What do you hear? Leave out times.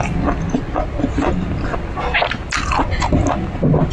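Close-miked chewing of crispy pork binagoongan and rice, eaten by hand: irregular crunches and wet mouth clicks.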